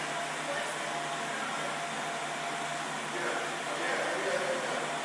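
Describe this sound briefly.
Stainless-steel ribbon blender running.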